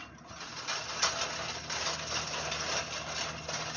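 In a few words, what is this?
rustling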